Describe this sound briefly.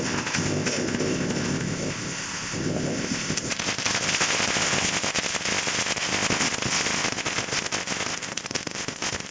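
Shogun 'Flaming Orbit' spinning fountain firework burning with a continuous rushing hiss of sparks.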